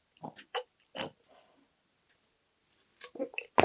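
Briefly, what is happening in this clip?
Close-miked gulping and swallowing as strawberry milk is drunk from a small plastic bottle.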